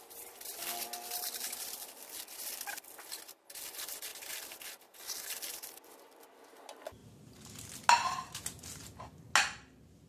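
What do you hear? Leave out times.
Aluminium foil crinkling and banana leaf rustling as a fish parcel is folded and wrapped by hand, with scattered small clicks and taps.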